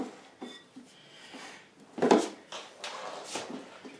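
South Bend 13-inch lathe drive unit being shifted by hand inside its cabinet leg: a run of metal clunks and knocks with some scraping, the loudest about two seconds in.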